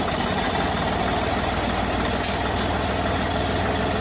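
Engine idling steadily, with an even low pulsing.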